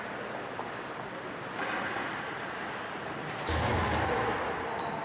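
Sounds of ice hockey play echoing through a near-empty indoor rink: a steady hiss of skates and the hall. About two-thirds of the way in comes a sudden loud bang from the play, which rings on through the hall.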